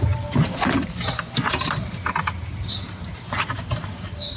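Plastic trim panel under the hood of a Tesla Model S being peeled up and handled: a string of light, irregular plastic clicks and rubs.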